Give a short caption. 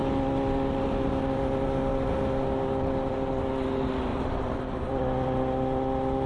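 Kawasaki Z900 inline-four engine running at a steady cruise, with wind and road noise.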